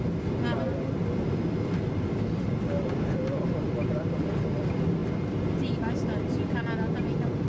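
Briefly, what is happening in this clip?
Cabin noise of a Boeing 777-200 with GE90 engines landing, heard from a window seat over the wing.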